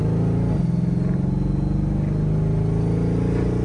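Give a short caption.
Twin-turbocharged 2020 Mustang Shelby GT500's 5.2-litre V8 under hard acceleration.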